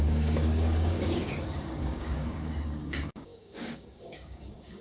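Metal spoons clinking and scraping against ceramic soup bowls as two people eat, over a low rumble that cuts off suddenly a little past halfway.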